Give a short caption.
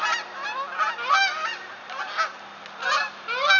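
A flock of geese flying over, honking.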